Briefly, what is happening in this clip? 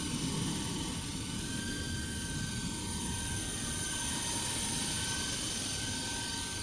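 Esky Honey Bee V2 fixed-pitch electric RC helicopter hovering low: a continuous motor whine and rotor buzz whose pitch drifts slowly up and down as the rotor speed is adjusted to hold height.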